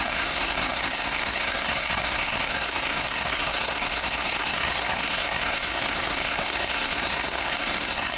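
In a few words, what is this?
camera shutter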